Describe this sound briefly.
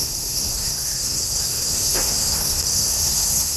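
Chorus of cicadas shrilling steadily, a dense, unbroken high-pitched hiss, over a faint low rumble.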